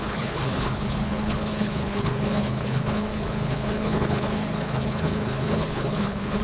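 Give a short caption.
Lawn mower engine running steadily while mowing grass: a constant drone with a broad hiss over it.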